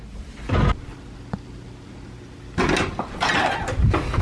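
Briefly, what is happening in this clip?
Two heavy thumps of a person jumping down onto the floor.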